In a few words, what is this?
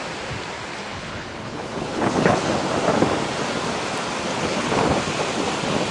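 ocean surf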